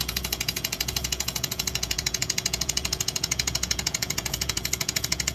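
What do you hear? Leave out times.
Excavator-mounted driving rig hammering a steel rod into rocky ground, a rapid steady percussive hammering over the excavator's engine.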